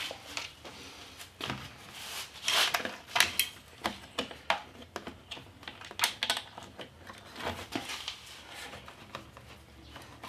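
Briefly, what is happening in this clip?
Intermittent clicks, taps and light metallic clatter of hand work fitting a turn-signal indicator to a motorcycle's tail frame: small parts, wires and a hand tool being handled.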